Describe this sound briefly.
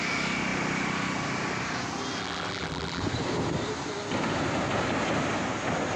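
Steady roadside traffic noise.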